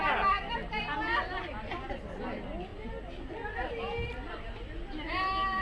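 A group of young children's voices chattering and calling out over each other, with one longer, high call near the end.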